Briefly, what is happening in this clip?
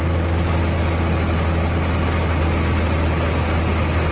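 Single-engine light airplane's piston engine and propeller droning steadily in flight, heard from inside the cabin.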